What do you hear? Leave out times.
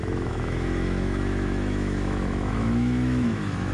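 Bajaj Pulsar NS200 single-cylinder motorcycle engine, fitted with a modified silencer, running under way on a rough dirt track. The revs rise and fall as the throttle is worked.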